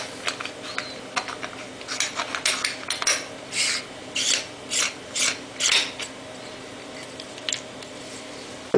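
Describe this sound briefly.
Metal lens parts clicking and scraping as a Jupiter-21M lens on an M42-to-Nikon adapter is handled and turned on a Nikon D80 body.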